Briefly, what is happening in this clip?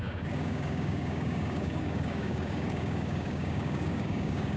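Auto-rickshaw's small engine running steadily as it drives, heard from inside the open cabin.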